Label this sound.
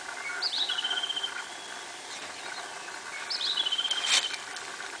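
bird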